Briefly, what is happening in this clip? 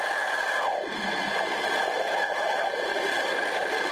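Pressure washer jet spraying underwater, picked up by a submerged camera.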